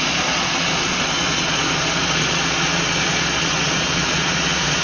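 Electric mini food chopper running steadily with a low hum as its top-mounted motor is held down, the blade blending a thick cream cheese, sugar and lemon filling.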